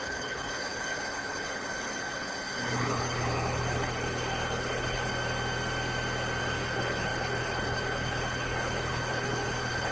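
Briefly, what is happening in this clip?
Mazak Quick Turn 10N CNC lathe running a live-tool milling cycle: a steady high-pitched whine with overtones from the spinning live tool.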